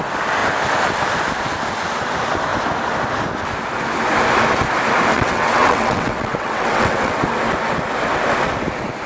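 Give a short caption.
Storm soundscape of wind gusting in surges, with a faint steady hum underneath.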